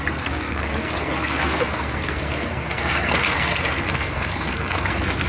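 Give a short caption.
Steady outdoor noise of wind and rippling lake water: a low rumble with a hiss and faint small splashes.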